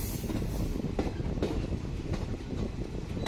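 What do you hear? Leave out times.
A passenger train running at speed: loud, steady rumble and rattle of wheels clattering over rail joints.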